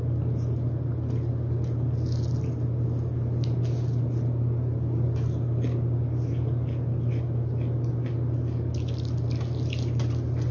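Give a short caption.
Close-up eating of broasted fried chicken: irregular bites and wet chewing sounds, over a steady low hum.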